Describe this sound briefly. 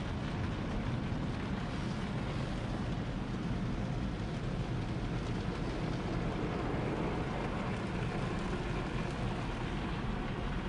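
Jeep SRT's straight-piped V8 exhaust running steadily while driving, with road and wind noise mixed in.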